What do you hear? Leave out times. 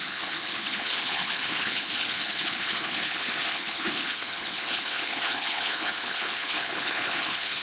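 A pot of coconut mixture cooking over a wood fire, sizzling steadily, with a few faint clinks as a steel ladle works in the pot.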